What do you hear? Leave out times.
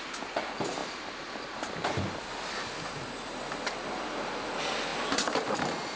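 Powered roller conveyor running, a steady rolling noise with scattered clacks and knocks as plastic totes travel over the rollers.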